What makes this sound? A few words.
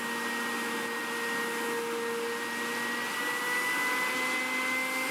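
vacuum cleaner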